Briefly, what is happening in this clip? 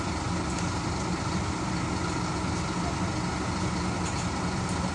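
Engine of a 2009 Scania CN270UB city bus idling at a stop, a steady low hum heard from inside the passenger cabin.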